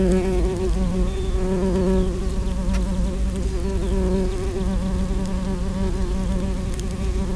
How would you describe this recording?
Open bees nest ... bees nest had been opened ... by a badger ..? the nest chamber was some 15cm down ... placed my parabolic at the edge of the hole and kept as far back as the cable would allow ..! no idea of the bee species ... medium size bumble bees with a white rump ... obviously not the solitary type ... background noise ...